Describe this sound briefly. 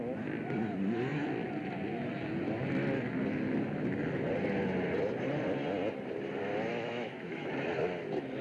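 Several motocross bikes revving hard on the track, their engine notes rising and falling over one another without a break.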